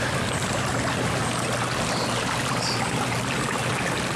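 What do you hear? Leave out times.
Heavy thunderstorm rain falling steadily on waterlogged, flooded ground.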